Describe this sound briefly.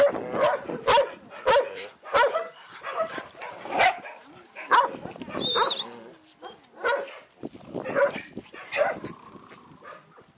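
Several dogs barking over and over, short sharp barks that overlap one another.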